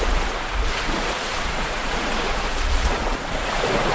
North Avenue Beach, Chicago - North Avenue Beach, waves